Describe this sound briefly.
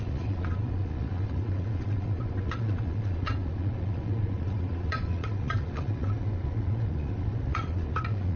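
Metal spoon clinking against an open tin can of tuna while tuna is scooped out.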